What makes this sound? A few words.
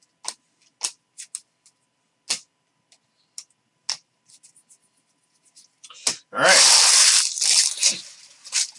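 trading cards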